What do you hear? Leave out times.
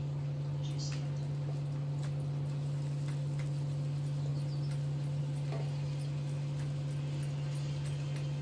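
Flour being sifted through a round hand sieve.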